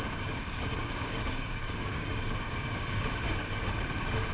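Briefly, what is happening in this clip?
Royal Enfield Bullet 500's single-cylinder engine running steadily as the motorcycle cruises along the highway, with wind rushing past the bike.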